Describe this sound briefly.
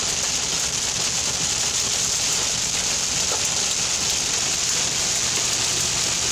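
Heavy rain falling on a car's windshield and roof, heard from inside the moving car as a loud, steady hiss, with a low hum underneath.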